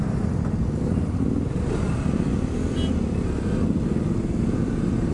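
Motorcycle engines idling in stopped traffic at a signal, a steady low rumble with a brief high chirp about two and a half seconds in.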